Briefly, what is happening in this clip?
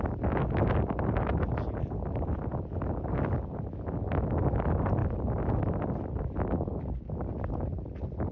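Wind buffeting the microphone.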